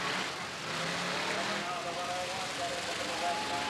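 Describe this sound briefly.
Several V8 demolition-derby cars' engines revving hard, pitch rising and falling over and over as the cars ram and push against each other, with occasional knocks of metal hitting metal.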